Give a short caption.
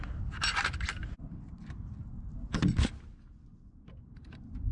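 Nail gun firing, fastening metal joist hangers to a wooden beam.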